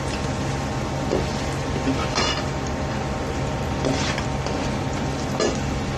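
Hot oil sizzling steadily in a nonstick frying pan as fried sweet potato sticks are scooped out with a slotted turner. A few sharp clinks and scrapes of the turner against the pan stand out, the loudest about two seconds in and near the end.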